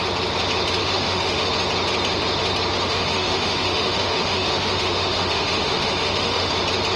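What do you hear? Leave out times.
Diesel-electric locomotive engine idling close by, a loud, steady low rumble that stays even throughout.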